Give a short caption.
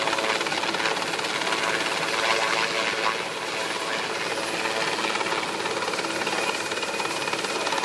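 Sikorsky S-61A-4 Nuri helicopter hovering: steady rotor noise from its twin turboshaft engines, with a steady whine running through it.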